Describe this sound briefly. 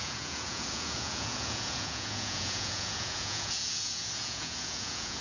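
Heavy trucks driving past one after another, their diesel engines running with a pitch that rises and falls as each goes by, over a constant hiss of tyres on a wet road.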